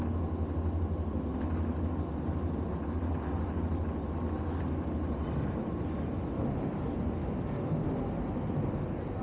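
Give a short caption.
Steady low mechanical hum filling an enclosed station hall, unchanging throughout.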